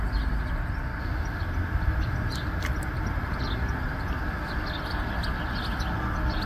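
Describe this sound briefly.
Small birds chirping faintly in short, scattered calls over a steady low rumble.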